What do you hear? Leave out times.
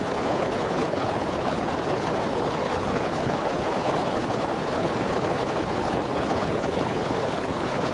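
Steady rushing noise of a motorboat running across calm water, with wind on the microphone.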